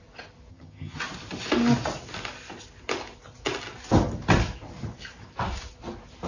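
Table-side handling noises: irregular clicks, rustles and small knocks of shrimp being peeled by hand, with two heavy low thumps about four and four and a half seconds in.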